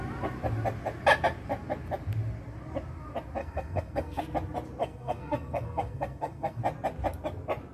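Village chickens (ayam kampung) roosting in the rafters, giving a rapid, steady run of short clucks, about five a second, with one louder cluck about a second in.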